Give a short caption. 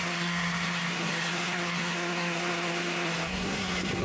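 Engine of a tracked drainage plow running steadily under load, a constant low hum whose pitch and level jump abruptly several times.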